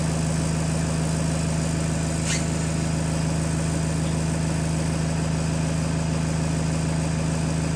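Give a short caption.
Double-decker bus's diesel engine idling steadily, heard from inside the lower deck, its low hum holding one pitch throughout. A few faint clicks sound over it.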